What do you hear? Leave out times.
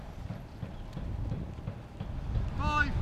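Footsteps of several footballers running on a grass pitch, a steady run of low thuds.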